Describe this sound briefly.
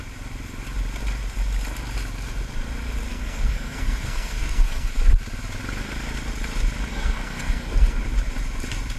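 ATV engine running at low speed while riding over rough, leaf-covered forest ground, with occasional knocks and rattles from the bumps.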